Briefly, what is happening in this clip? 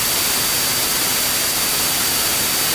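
Steady even hiss of static with a faint, thin high tone running through it: the background noise of the cockpit intercom and headset audio feed with no one talking.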